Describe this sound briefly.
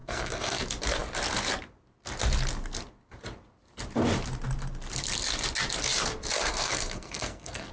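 Baseball card box and packs being torn open and handled: cardboard, paper and wrapper tearing and crinkling in irregular bursts, with a couple of brief pauses.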